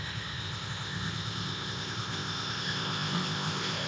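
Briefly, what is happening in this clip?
International Harvester pulling tractor's diesel engine running hard under load as it drags a weight-transfer sled.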